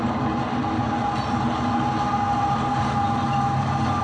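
HO-scale CSX SD70MAC model diesel locomotives running along the track, a steady hum with a faint high whine.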